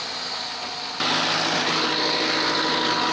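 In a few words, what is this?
excavator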